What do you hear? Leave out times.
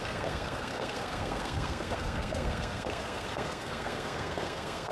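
A steady hiss like running water, with scattered sharp clicks of heeled footsteps on wet cobblestones and a couple of brief low rumbles.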